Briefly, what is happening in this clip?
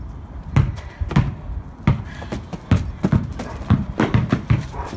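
A basketball bouncing repeatedly on an asphalt driveway.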